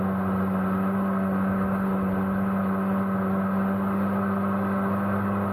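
MotoJet mini jet boat's engine running steadily at speed: a constant drone that holds one pitch throughout, with the rush of the jet and water behind it.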